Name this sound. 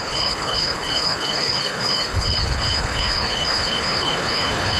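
crickets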